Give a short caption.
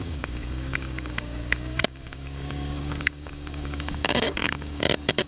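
Suzuki GSX-R1000 inline-four engine running as the motorcycle rides along, its note slowly falling.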